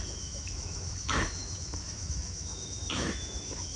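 Steady high-pitched insect chorus, with two soft splashes of water from a man swimming, about a second in and again about three seconds in.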